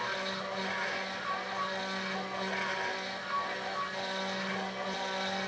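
Genmitsu ProVerXL 6050 CNC router's spindle running steadily while its 1/8-inch bit cuts a circle into a wooden board. A steady motor hum with a scratchy cutting noise over it.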